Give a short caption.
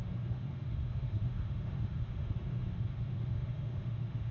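Motorboat engine running as the boat passes: a steady, low drone.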